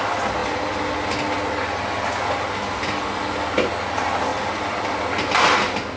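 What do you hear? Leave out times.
Electric hand mixer running, its beaters churning a mixture in a stainless steel bowl and scraping against the metal.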